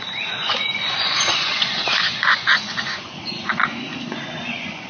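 Turkey clucks: two pairs of short, sharp notes, the first pair about two and a half seconds in and the second about a second later, over faint outdoor background.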